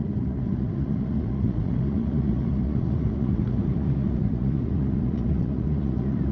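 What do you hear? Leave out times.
Airbus A330-300's Rolls-Royce Trent 700 engines heard from inside the cabin, spooling up to takeoff thrust.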